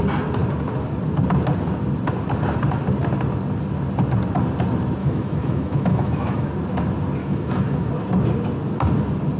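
Scattered computer keyboard keystrokes over a steady background hiss and hum. The sharpest keypress comes near the end.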